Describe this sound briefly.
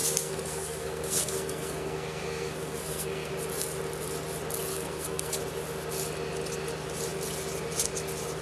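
Steady low machine hum, with scattered short clicks and rustles from hands fitting a leg band onto a downy raptor chick.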